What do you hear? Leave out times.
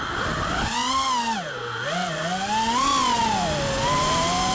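Electric motors and propellers of a small FPV quadcopter, heard from its onboard camera.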